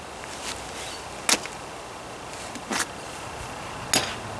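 A hand-forged rebar French nail (trench spike) slashing across a watermelon's rind: three sharp strikes, the last the loudest. The blade only scores the rind.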